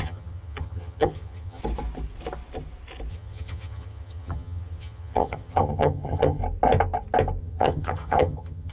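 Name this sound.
screwdriver scraping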